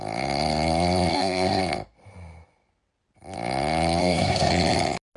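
A drawn-out vocal sound with a wavering pitch, about two seconds long, heard twice the same way, each time followed by a short, softer breath-like sound.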